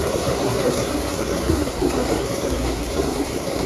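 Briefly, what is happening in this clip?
Heavy thunderstorm rain pouring steadily, a dense patter with many sharp drop hits.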